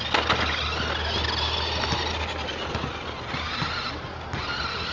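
Toy radio-controlled car's electric motor whining, rising and falling in pitch over and over as it is driven about on concrete, with a steady noise of tyres and gearing.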